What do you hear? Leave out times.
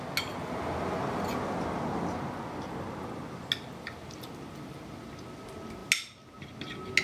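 Close-up eating sounds: spaghetti slurped in and chewed.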